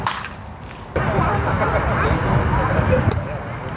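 A baseball bat cracks sharply against the ball once on a swing. It is followed by background voices chattering.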